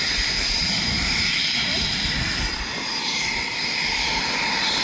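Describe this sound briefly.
Fighter jet engines running: a steady rushing noise with a high, even-pitched whine over it.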